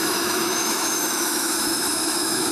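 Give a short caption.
Turbine engine of a radio-controlled model jet running at low power while it taxis, heard from a camera inside the model's cockpit. A high whine rises and falls with the throttle over a steady rush, and it swells louder a few times.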